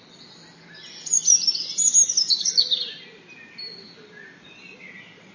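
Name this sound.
birds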